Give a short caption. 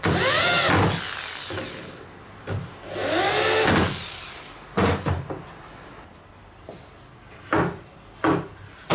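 Corded electric drill driving screws into a wooden board.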